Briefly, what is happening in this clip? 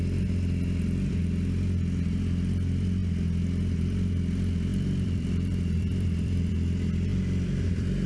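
BMW S 1000 RR inline-four engine idling steadily through an Arrow slip-on exhaust, with no revving.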